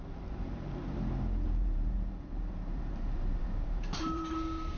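Washington Metro railcar coming to a stop at a station platform: a steady low rumble with a brief low whine as it halts. About three and a half seconds in there is a sharp clack, followed by a steady tone lasting under a second.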